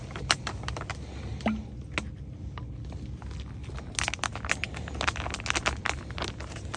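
MRE pouches crinkling and rustling in the hands, a scatter of sharp crackles that thickens from about three and a half seconds in as protein-shake powder is shaken from its pouch into a plastic water bottle. A low steady rumble sits underneath.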